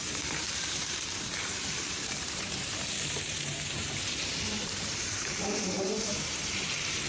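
Steady, loud sizzling of thin slices of raw rib steak and eggs frying on a very hot iron sizzle plate. There are a couple of sharp clicks as eggs are cracked onto it.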